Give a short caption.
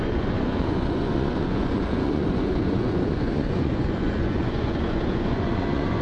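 Kawasaki ZX-10R's inline-four engine accelerating hard through the gears.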